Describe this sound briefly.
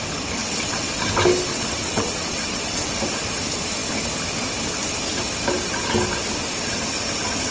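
Shower running: a steady hiss of water spray splashing, with now and then a sharper splash.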